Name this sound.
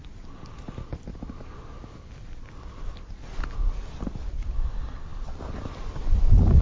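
footsteps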